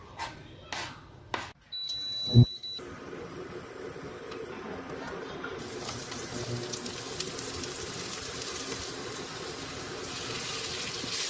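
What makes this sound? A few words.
frying food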